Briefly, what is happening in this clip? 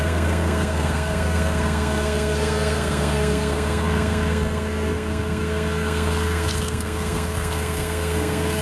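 Bobcat T650 compact track loader's diesel engine running steadily under load.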